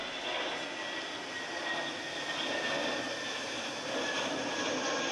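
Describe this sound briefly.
Jet airliner (Airbus A320) roaring as it climbs out after takeoff, with a faint whine that slides slowly down in pitch.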